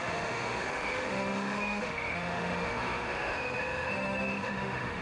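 Porsche 997 Cup race car's flat-six engine heard from inside the cockpit, accelerating hard with a gear change about one and a half seconds in. It pulls up through the revs again, then the pitch falls as the car brakes near the end, with one sharp click shortly before the end.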